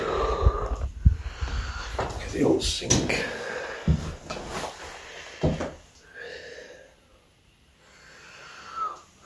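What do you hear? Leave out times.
A person breathing close to the microphone, with scattered light clicks and knocks.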